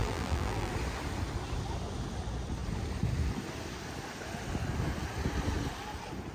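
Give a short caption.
Small waves washing onto a sandy beach, a steady rushing hiss, with wind buffeting the microphone in uneven low gusts.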